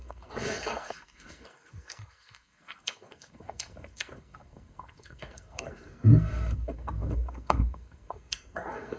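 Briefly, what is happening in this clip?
Close-up sounds of a person chewing and eating spoonfuls of beef stew, in bursts.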